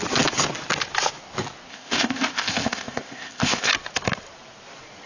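Irregular clicks and rustles of handling and movement, stopping about four seconds in.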